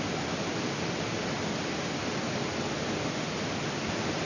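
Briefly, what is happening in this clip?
Mountain stream rushing between boulders: a steady, even rush of water.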